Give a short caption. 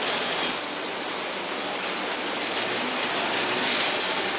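Steady outdoor noise of a busy street and building site: a dense, even rumble and hiss that keeps up without a break.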